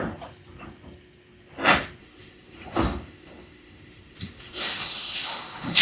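A few short, sharp knocks and clatters, the loudest about two seconds in and another a second later, heard over a video call. Near the end a rising rush of rustling noise follows.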